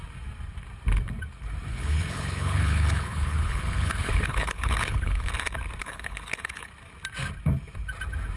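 A car driven hard across a bumpy grass field: its engine rising and falling with the throttle, sharp knocks and rattles as it bounces over the ground, and wind on the microphone.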